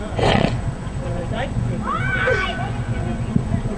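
A young child's wordless high-pitched cry, rising and then held briefly, about two seconds in, over steady outdoor background noise. It follows the tail end of a laugh.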